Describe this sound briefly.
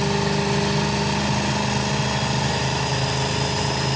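Mack E9 V8 diesel engine running hard with a high whine that rises in pitch.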